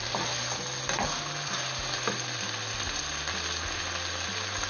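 Chicken, cabbage and other vegetables sizzling steadily in hot oil in a kadai, with a few light clicks of a wooden spatula stirring them.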